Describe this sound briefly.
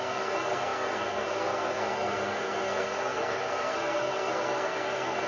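Steady background hiss with a faint hum running through it, unchanging and without distinct events.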